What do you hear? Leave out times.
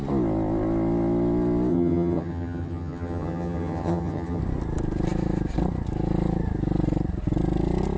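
Pit bike's small single-cylinder engine under hard riding, running strong.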